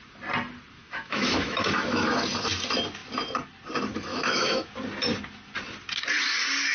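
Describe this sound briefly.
A power drill with a stepped bit cutting through the wall of a square steel tube, in three long steady runs. Between the runs come scattered metallic clicks and knocks.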